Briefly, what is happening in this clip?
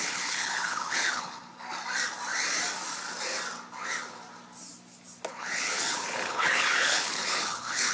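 Brushed electric motor of an ECX Smash 1/18 RC truck whining up and down with the throttle as it drives over carpet, with a rasping gear and tyre hiss.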